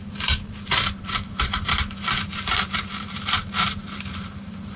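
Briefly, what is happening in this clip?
Craft knife cutting a vinyl sticker on a cardboard backing: a run of irregular sharp clicks and scrapes as the blade works through in short strokes.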